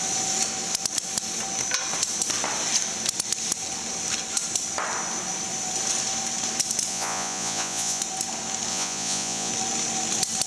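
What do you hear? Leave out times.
Express envelope making machine running: a steady hum and a high whine from its drive, overlaid with frequent irregular clicks and clatters from the conveyor, rollers and glue applicator as envelopes pass through.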